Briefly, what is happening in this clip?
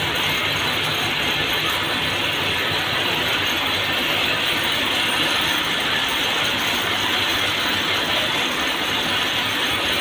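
Thread-winding and cord-making machines running in a cord factory: a steady, dense mechanical clatter that keeps up without a break.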